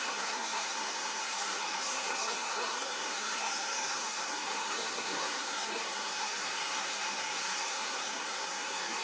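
Steady hiss of escaping steam from a steam tank locomotive drifting slowly in, with no distinct exhaust beats.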